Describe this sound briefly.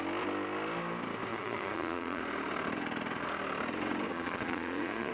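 Off-road dirt bike engine heard from the rider's position, its revs rising and falling constantly as the throttle is worked on a slow, rocky trail.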